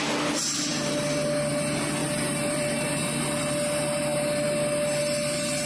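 Dry ginger grinding mill running steadily under load as it grinds ginger into powder: an even, loud machine noise with a constant whine.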